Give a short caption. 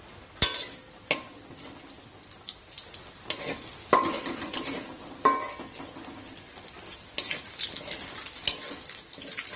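Whole spices (panch phoron, bay leaves and dried red chillies) sizzling in hot oil in a kadai as they are tempered, stirred with a metal spatula that knocks and scrapes against the pan now and then.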